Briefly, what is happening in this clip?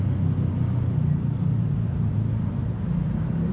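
Low, steady engine rumble of a motor vehicle running, its pitch wavering a little.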